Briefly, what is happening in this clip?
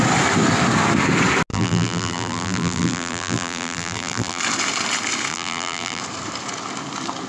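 Outdoor noise through a phone microphone.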